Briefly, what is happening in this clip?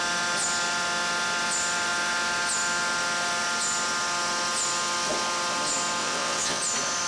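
Electro-resistance heating forging machine running with a loud, steady hum made of several held tones.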